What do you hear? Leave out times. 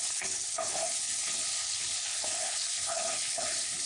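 Chopped red onion and rosemary sizzling in oil and butter in a nonstick frying pan as a wooden spatula stirs them, with arugula stirred in to wilt.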